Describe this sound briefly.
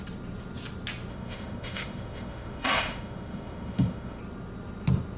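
A tarot deck being shuffled by hand: a run of soft card flicks and slaps.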